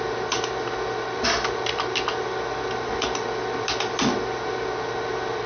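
Keys pressed on a computer keyboard: about a dozen short clicks in small irregular clusters, typing into a text-entry field.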